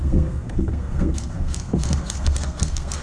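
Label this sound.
footsteps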